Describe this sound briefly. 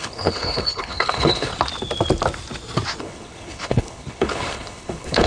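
Hands turning and pressing chicken wings in dry flour in a stainless steel bowl: soft, irregular scuffing and patting, with scattered sharp taps of fingers against the metal bowl.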